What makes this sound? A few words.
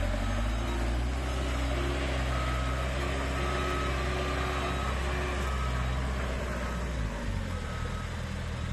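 backhoe loader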